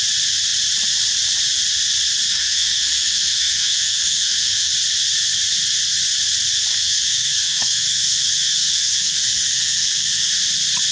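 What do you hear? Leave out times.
Steady, high-pitched insect chorus, an unbroken drone with no pauses.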